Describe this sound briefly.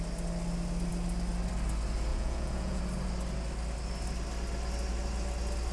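Inside a MAZ-103 city bus on the move: a low engine drone with road noise.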